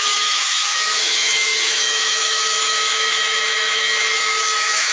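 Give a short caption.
Angle grinder cutting through metal bars: loud, steady grinding over a motor whine. The pitch of the whine slowly sags.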